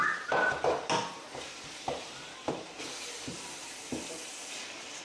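Wooden spoon stirring and scraping minced meat and grated vegetables in a frying pan, with irregular scrapes and knocks over a low, steady sizzle as the mixture cooks.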